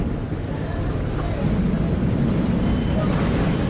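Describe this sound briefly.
Ferry's engines and propellers churning water as it pulls away from the wharf.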